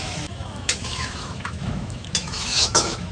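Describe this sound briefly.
Spatula scraping and knocking in a cooking pan as spice paste is stirred in oil.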